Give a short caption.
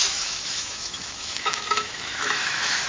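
Fish sizzling as it fries in a frying pan, with clicks and scrapes of a utensil against the pan.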